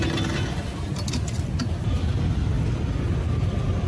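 Steady street traffic rumble, with a few light clinks about a second in.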